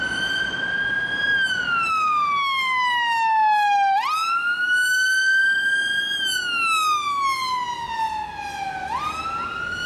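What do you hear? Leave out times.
Emergency vehicle sirens.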